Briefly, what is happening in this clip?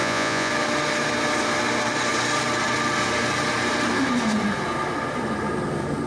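A 42-ton hydraulic press's pump motor runs steadily while the ram is lowered with the control valve lever.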